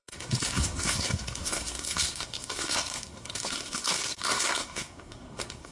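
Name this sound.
card pack wrapper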